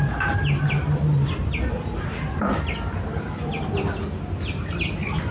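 Chickens and small birds calling in short, falling chirps, with two sharp knocks about three seconds apart.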